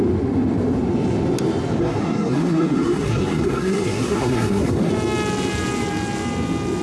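Radio-controlled foam Mugi delta-wing plane's motor and propeller whining in flight, the pitch dropping from about five seconds in as it flies past. Underneath is a steady low rumble.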